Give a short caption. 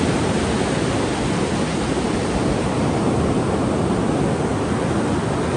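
Ocean surf breaking and washing up a sandy beach: a steady rush of waves that swells and eases slowly.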